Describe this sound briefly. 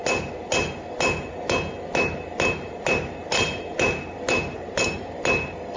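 Ball-peen hammer striking a hot square steel bar on an anvil, rounding off the corners of a taper.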